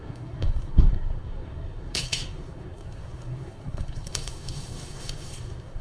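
A hardcover notebook set down on a table with two soft thumps, then its shiny plastic wrapping crinkling and rustling as hands work at it.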